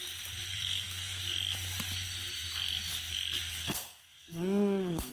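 Frogs calling: short high calls repeat every half second or so over a low steady hum. After a click about four seconds in comes one louder drawn-out cry that rises and then falls in pitch.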